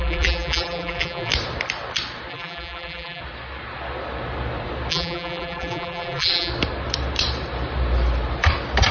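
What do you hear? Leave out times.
Exposed lockwork of a Rast & Gasser revolver being worked by hand: about twenty sharp metal clicks at irregular intervals as the hammer, trigger and cylinder parts move and catch.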